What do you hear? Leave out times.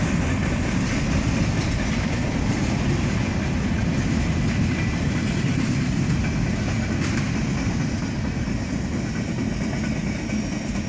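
Freight train of tank cars and boxcars rolling past, a steady low rumble of wheels on rail.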